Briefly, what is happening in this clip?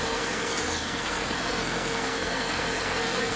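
2006 Mercedes-Benz B-Class (W245) four-cylinder petrol engine just after a cold start, its throttle body and MAP sensor freshly cleaned.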